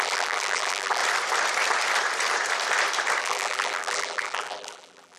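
Audience applauding, a dense patter of hand claps that fades out about four and a half seconds in.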